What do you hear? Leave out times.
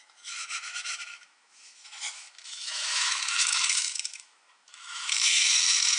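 A paper rice bag crinkling and rustling as it is opened and handled, with stretches of dry rice grains pouring in a steady hiss into a wooden rice storage box.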